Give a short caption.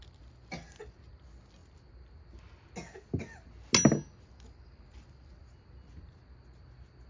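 Tableware clinking and clattering as roasted fish is plated: a skillet, ceramic plates and metal cutlery knocking together.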